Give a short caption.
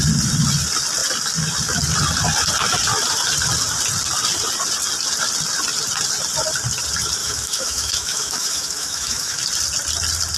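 Steady rain falling on the foliage of a large tree and on the leaf litter below: a dense, even patter of drops.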